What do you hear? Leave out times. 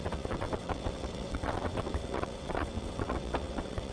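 Kawasaki HD3 125cc motorcycle cruising at a steady pace, its engine note even throughout, with heavy wind buffeting on the microphone.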